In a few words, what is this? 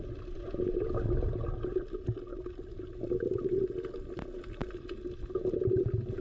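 water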